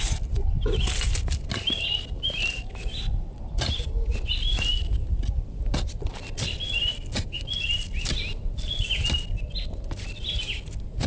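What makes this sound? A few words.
crowbar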